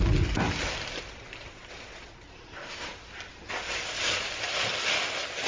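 Thin plastic grocery bag rustling as packaged groceries are pulled out of it, with two thumps about half a second and just under half a second in.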